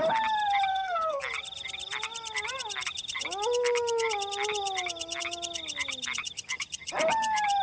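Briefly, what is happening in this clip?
A wolf howling.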